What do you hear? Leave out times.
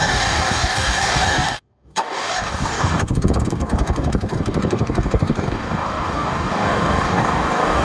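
Portable petrol generator engine.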